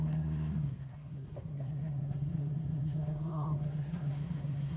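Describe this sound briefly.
Jeep Wrangler YJ rock crawler's engine working under load as it climbs a steep dirt slope, with a steady low drone.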